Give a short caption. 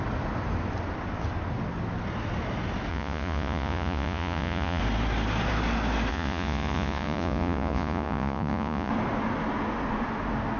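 Cars driving past on a city street.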